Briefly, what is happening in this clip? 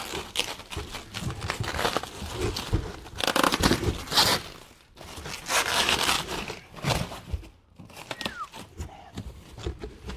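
Packing material being torn and crumpled as a boxed wheel is unpacked: irregular rustling, crinkling and ripping, with short pauses between bursts of handling.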